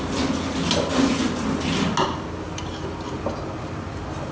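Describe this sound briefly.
Metal slotted spoon scraping and scooping cooked rice in an aluminium pot, with a few sharp clinks of the spoon against the pot.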